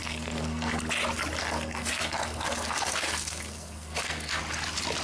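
Pool water splashing and sloshing in irregular bursts as a swimming Boston Terrier paddles and then climbs out of the pool.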